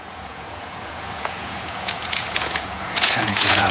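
Clear plastic film wrapped around a new laptop crinkling as it is handled and pulled at, starting about two seconds in.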